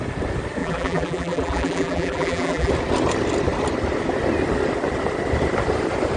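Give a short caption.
Road noise from a vehicle riding along a rough, dusty road: a steady low rumble of engine and tyres, with wind buffeting the microphone and a faint steady whine.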